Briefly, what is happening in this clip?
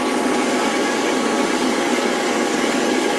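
Power tool running steadily: a constant whir with a few steady high tones and no change in speed.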